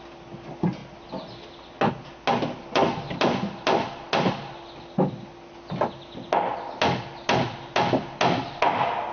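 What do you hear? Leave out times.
Sharp wooden knocks from rustic pole balusters being worked on a plank deck.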